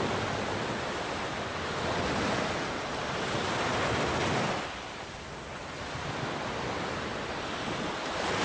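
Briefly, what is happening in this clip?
Sea waves breaking on a sandy beach and washing up the shore.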